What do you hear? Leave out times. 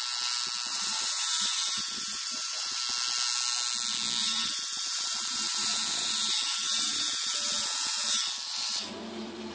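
Electric tattoo machine buzzing steadily as it inks a tattoo into skin.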